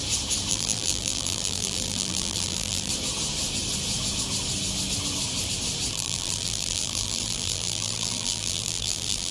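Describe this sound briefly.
Insects chirring in a steady chorus: a high-pitched, fast pulsing that never stops.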